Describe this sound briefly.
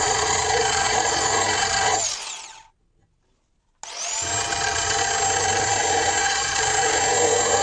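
Electric drill spinning an abrasive grinding bit against the rusty steel of an axe head: a steady motor whine over grinding.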